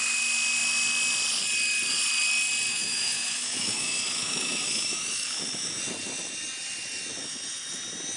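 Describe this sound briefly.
Macrozz X7 radio-controlled model helicopter spooling up on the ground.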